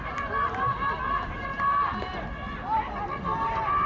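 Several voices calling out in long, drawn-out shouts over crowd chatter.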